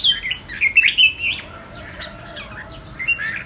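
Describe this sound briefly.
Red-whiskered bulbul, a seasoned decoy bird in its cage, singing short quick chirpy phrases again and again, with brief pauses between them.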